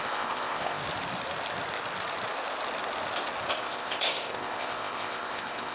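Steady, even outdoor hiss, rain-like, beside the railway, with two short sharp clicks a little over halfway through.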